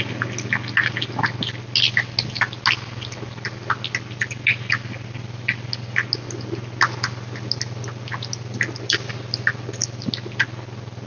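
Tiny kitten suckling on a feeding bottle: faint, irregular wet clicks and smacks of its mouth working the nipple.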